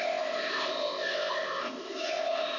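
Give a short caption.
Router in a router table cutting the teeth of a wooden gear as the blank is steered along a template.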